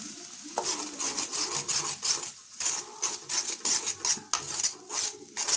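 A spoon scraping against a metal kadai as it stirs multigrain flour into melted ghee and vanaspati. The strokes are quick and repeated, two or three a second, starting about a second in.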